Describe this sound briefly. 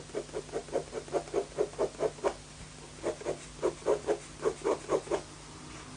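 Ink pen hatching on sketchbook paper.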